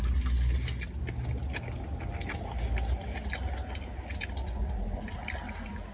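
A person chewing a mouthful of gyro sandwich: faint, irregular wet clicks and smacks, with a bite into the gyro near the end.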